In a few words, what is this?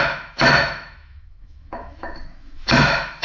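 hammer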